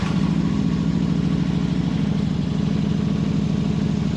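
2013 Harley-Davidson Road Glide Custom's V-twin engine idling steadily, just after being started.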